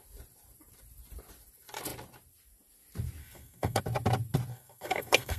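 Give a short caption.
Hands handling a woven split-bamboo coop and a plastic bottle: irregular clicks, taps and rustles of bamboo strips and plastic.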